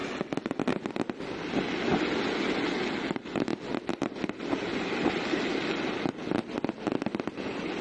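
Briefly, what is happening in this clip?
Fireworks going off: repeated volleys of rapid, sharp crackling pops over a steady rushing noise.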